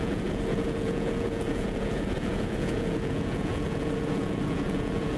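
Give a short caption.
Airbus A319 cabin noise by the wing: a steady jet engine drone and airflow rush.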